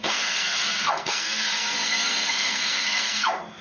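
Pneumatic die grinder porting the exhaust port of a cast iron small-block Chevy cylinder head, shaping the cloverleaf: a high air-tool whine with hiss that spools up, drops and picks up again about a second in, runs steady, then winds down near the end.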